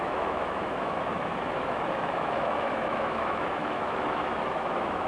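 Aircraft engines running, a steady rushing noise that holds level throughout.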